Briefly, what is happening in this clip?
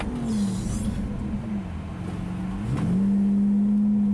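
Lamborghini Aventador's V12 engine heard from inside the cabin, its revs repeatedly rising and falling as the car moves through traffic.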